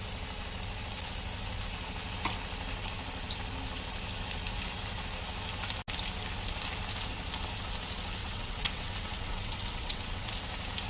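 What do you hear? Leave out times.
Besan-and-onion pakoras deep-frying in hot oil in a kadhai.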